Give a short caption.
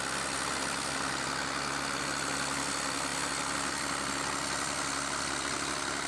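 Heavy engines of a truck-mounted rotary snowblower and a wheeled tractor pushing a snow plough, running steadily under load.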